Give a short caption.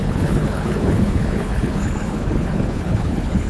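Beijing Jeep driving through city traffic: steady engine and road noise heard from a camera on its hood.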